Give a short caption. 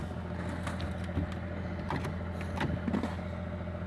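An engine idling steadily in the background, with a few sharp clicks and knocks of metal and ice close by.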